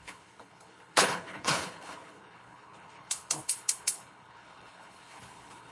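Metal cookware clattering on a gas stove's grate as a wok is taken off and a flat iron tawa set on the burner: two loud clanks about a second in, then a quick run of five sharp clicks near the middle.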